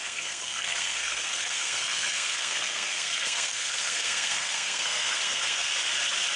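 Catfish deep-frying in hot oil in a wok: a dense sizzle that starts suddenly as the fish goes into the oil, grows a little louder after about a second as more fish is added, then holds steady and cuts off abruptly near the end.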